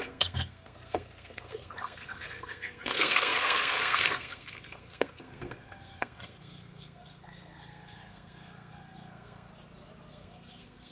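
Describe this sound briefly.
Cleaver chopping pale lotus stems on a wooden cutting board.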